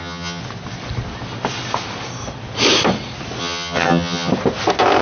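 Handheld camera handling and movement noise, with short knocks or bumps about three and four seconds in.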